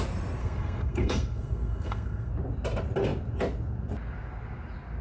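A handful of sharp clicks and knocks from handling, four or five spread over about four seconds, over a steady low hum.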